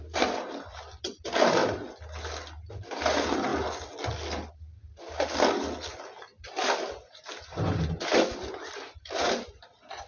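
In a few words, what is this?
shovel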